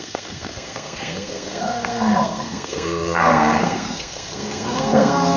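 Cattle mooing: about three drawn-out moos, each rising and falling in pitch, about two, three and a half and five seconds in, the last two the loudest.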